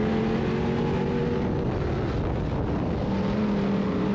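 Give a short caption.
In-car sound of a 602 Sportsman dirt modified's GM 602 crate small-block V8 racing.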